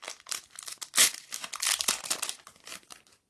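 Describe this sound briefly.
Pokémon Evolutions booster pack torn open.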